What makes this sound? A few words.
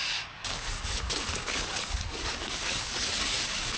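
sleeping pad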